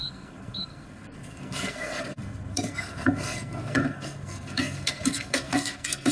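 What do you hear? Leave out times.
Wooden spoon stirring sugar syrup in a stainless steel saucepan, scraping and knocking against the pan.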